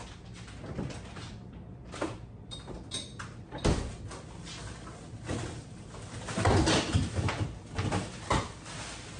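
Household handling noises: a few scattered knocks and bumps, like a door or cupboard being worked. The loudest is a short cluster of knocks about six and a half seconds in.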